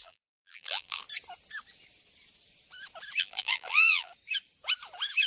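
Wild birds calling and singing: a busy run of short chirps and whistled notes, with a few loud arched notes about four seconds in. The sound drops out completely for a moment just after the start.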